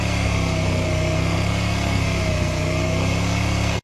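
Vehicle engine held at raised revs, running steadily and loudly at close range, reading about 92 dB on a sound level meter. The sound cuts off abruptly about four seconds in.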